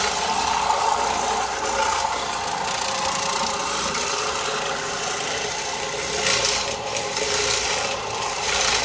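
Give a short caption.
Oreck orbiter floor machine running with a cotton bonnet pad, scrubbing and buffing a hardwood floor: a steady motor hum under a rubbing swish that swells and eases as the machine is swept back and forth.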